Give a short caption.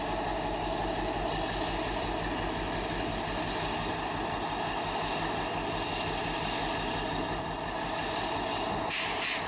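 Class 60 diesel-electric locomotive with its Mirrlees eight-cylinder engine running steadily as it hauls a rake of hopper wagons slowly past.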